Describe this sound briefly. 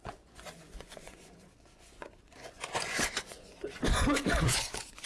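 Cardboard trading-card box being torn open and its foil-wrapped pack handled.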